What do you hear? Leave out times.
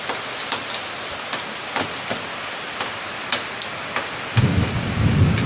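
Steady heavy rain, with frequent sharp drops tapping on a hard surface.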